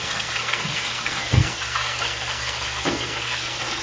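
Yellowtail snapper frying in oil in a pan, a steady sizzling hiss. A single soft thump sounds about one and a half seconds in.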